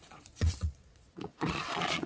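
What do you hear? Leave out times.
ASMR stationery handling: plastic tape dispensers and tubes clicking and clattering in a clear plastic storage drawer, the drawer scraping as it slides, and paper sticker books rustling. The sounds come in short, irregular bursts with pauses between them.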